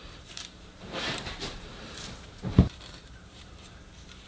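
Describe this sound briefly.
Kitchen handling noises.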